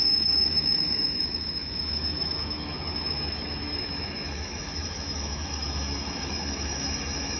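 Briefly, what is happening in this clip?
Container wagons of an intermodal freight train rolling past at speed: a steady low rumble of wheels on rail, with a steady high-pitched whine over it.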